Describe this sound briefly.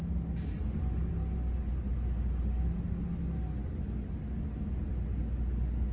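Solaris Urbino 18 III articulated bus heard from on board: the engine runs low and steady.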